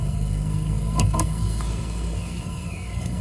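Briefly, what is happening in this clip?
A low, steady engine drone.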